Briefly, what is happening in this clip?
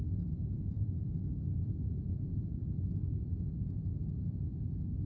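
Cabin noise of an Airbus A330-300 taking off and climbing out: the steady low rumble of the jet engines at takeoff thrust.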